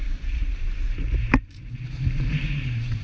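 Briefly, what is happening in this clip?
Skis sliding and scraping over packed snow, swelling with the turns, over a steady rumble of wind on a pole-mounted action camera's microphone.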